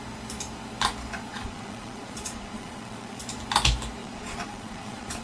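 Irregular clicks of a computer keyboard and mouse, about nine in all, the loudest a quick double click about three and a half seconds in.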